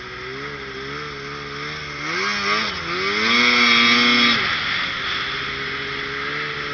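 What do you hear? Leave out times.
Arctic Cat M1000 snowmobile's two-stroke twin engine under way, its pitch rising and falling with the throttle.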